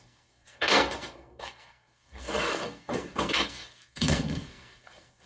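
Handling noises of grooming tools: a sharp knock about half a second in, then a few rustling, scraping bursts as the clippers are put down and the scissors picked up.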